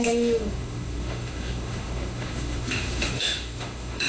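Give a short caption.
Knife and fork clinking and scraping on dinner plates as meat is cut, with sharp clinks scattered through.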